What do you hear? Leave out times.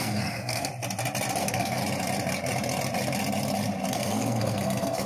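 V8 engines swapped into old Ford tractors, running through open exhaust.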